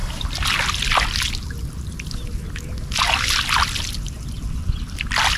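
Shallow muddy floodwater splashing and sloshing in three short bursts, as boots wade and gloved hands reach through the water and sodden plants.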